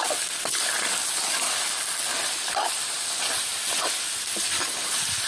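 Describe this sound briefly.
Chicken frying in a large metal kadhai with a steady sizzle. A long metal spatula stirs it, scraping and clinking sharply against the pan several times.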